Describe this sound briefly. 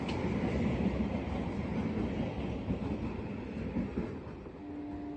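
Electric multiple-unit local train running through the station at speed without stopping.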